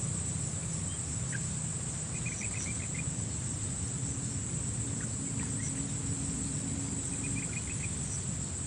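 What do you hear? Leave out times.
Steady high-pitched insect drone, with a few short bird chirps and two quick twittering trills, over a low steady rumble.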